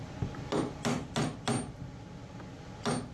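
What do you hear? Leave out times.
Wooden mallet driving a glued dowel into a drilled hole in a small piece of wood.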